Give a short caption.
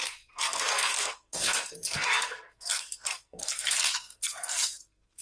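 Clam shells clattering against each other and the pan as spaghetti and clams are stirred and tossed with a wooden spatula, in a run of about ten short rattling strokes with dead-silent gaps between them.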